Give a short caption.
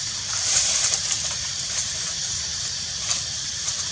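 Outdoor forest ambience: a steady low rumble and high hiss.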